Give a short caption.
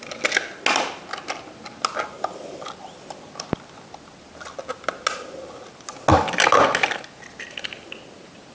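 Small plastic Polly Pocket toy pieces being handled.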